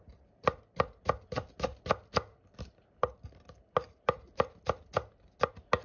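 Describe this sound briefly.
Chef's knife mincing pickled rakkyo bulbs on a wooden cutting board.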